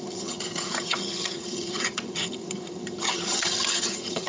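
Page of a hardcover picture book being turned by hand: soft paper rustling and a few sharp flicks of the page about three and a half seconds in, over a faint steady hum.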